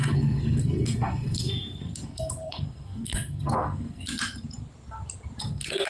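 Close-up eating noises: scattered clicks, smacks and crunches as a man bites and chews, with brief vocal sounds between them.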